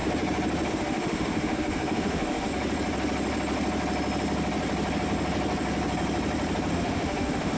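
Large vertical band sawmill running steadily while ripping a teak slab: constant loud machine and blade noise with a fast rattling texture and a steady hum.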